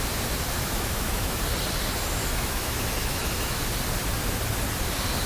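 Steady hiss of room tone and recording noise, with a couple of faint, brief rustles.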